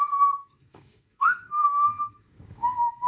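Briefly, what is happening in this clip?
A man whistling a short tune by mouth in two similar phrases, each opening with an upward swoop into a held note.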